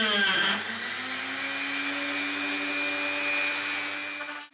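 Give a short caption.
Flexible-shaft rotary tool with a small bit drilling holes in thin aluminium, its motor whining.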